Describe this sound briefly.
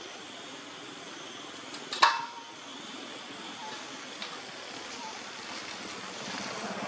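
Outdoor ambience with a steady hiss.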